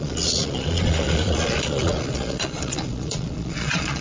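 A ratchet and 19 mm socket working on the rear differential's fill bolt. Sharp metal clinks come a handful of times, a few clustered in the last half.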